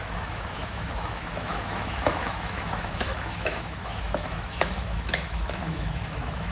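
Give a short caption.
Sauce with sliced sausage bubbling and crackling in a wok.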